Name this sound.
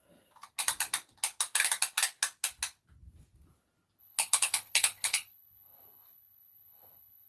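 tape measure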